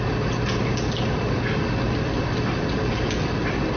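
Wet eating sounds of a cooked crab being picked apart by hand and eaten: a scattering of small clicks and smacks, about half a dozen, over a steady low hum.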